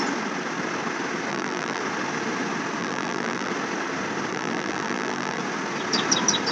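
Steady mechanical hum and hiss from a running appliance in the room. A bird's rapid high chirps come in near the end, about five a second.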